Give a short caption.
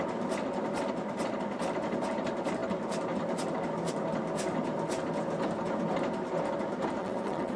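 Aveling Barford DY road roller's diesel engine running steadily at a raised throttle while its air pump refills the starting-air receiver, with a regular ticking over the engine note for most of the time.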